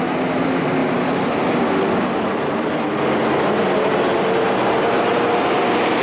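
Scania diesel engine of a Marcopolo Paradiso 1800 DD double-decker coach running as the coach pulls away and passes close by, a steady drone with a faint whine that rises in pitch as it gathers speed.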